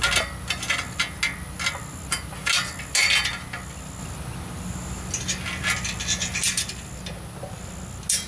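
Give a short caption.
Metal clinks and clicks, in bunches of quick taps with pauses between them, as bolts and brackets are fitted by hand to the metal frame of a solar tracker.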